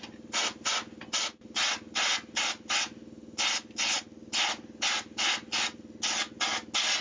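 Handheld spot sandblaster blasting rust off a steel motorcycle seat pan in short trigger bursts, each a sharp hiss of air and grit, about two to three a second. A steady hum runs underneath.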